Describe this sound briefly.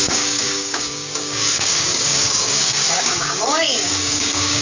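Pork, tomato, onion and garlic sautéing in oil in a steel wok, sizzling while a metal spoon stirs and scrapes. The sizzle swells and fades as the food is turned, and the spoon clicks against the pan now and then.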